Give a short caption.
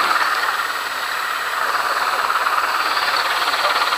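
Tractor towing a boat on its trailer: the engine running steadily at low speed, mixed with the rumble of the trailer rolling along the road.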